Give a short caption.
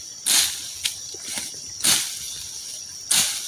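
Machete chopping through weeds and brush to clear overgrown ground.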